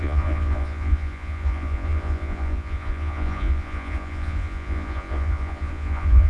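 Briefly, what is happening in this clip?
Water rushing along the hull of a sailboat under sail, over a steady low wind rumble.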